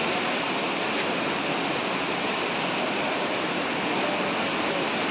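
Steady rushing of water, even and unbroken.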